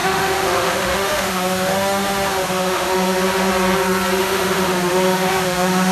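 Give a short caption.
DJI Phantom 4 Pro V2 quadcopter's motors and propellers humming steadily as it hovers low, the pitch wavering slightly.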